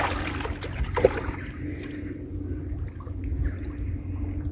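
Water splashing and pouring off a mesh keepnet as it is lifted in shallow river water, fading away after about a second and a half.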